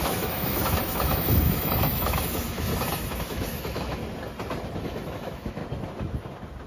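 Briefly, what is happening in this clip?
JR Shikoku 8000 series limited express electric train passing, its wheels clicking over the rail joints.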